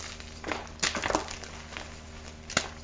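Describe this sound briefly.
Fresh gym chalk crushed and squeezed by hand: soft crumbling with frequent sharp crunches and crackles as the blocks and loose powder break apart.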